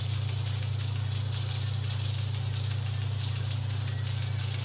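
Steady low hum with a faint hiss over it, unchanging throughout; the hand-rolling of the dough on the silicone mat is not distinctly heard.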